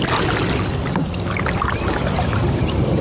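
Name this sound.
kayak paddle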